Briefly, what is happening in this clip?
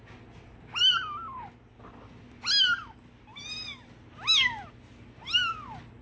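Bengal kittens mewing.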